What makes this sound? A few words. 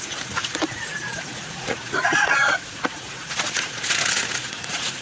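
chicken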